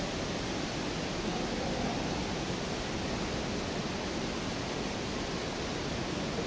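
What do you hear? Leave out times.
Steady rush of water from the cave's underground river: an even, unbroken noise with no pauses or changes.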